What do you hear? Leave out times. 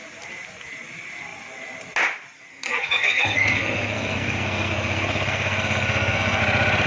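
Yamaha XMAX 250 scooter's single-cylinder engine being started.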